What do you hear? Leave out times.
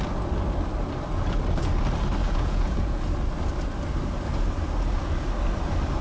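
Car driving at road speed, heard from inside the cabin: a steady rumble of engine and tyres on the road.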